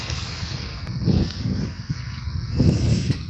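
Footsteps on dry, packed dirt against a steady outdoor hiss: two dull low thumps about a second and a half apart.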